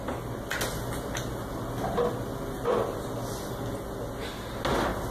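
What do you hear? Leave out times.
Scattered knocks and clatters from things being handled in a kitchen, such as a cabinet door and dishes.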